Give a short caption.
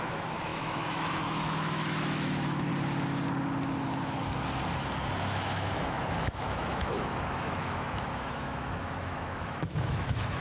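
Steady road and engine noise of a car being driven.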